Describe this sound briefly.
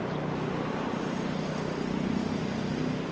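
Steady low engine hum mixed with open-air background noise.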